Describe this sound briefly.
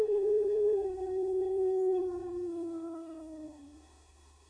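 A dog howling.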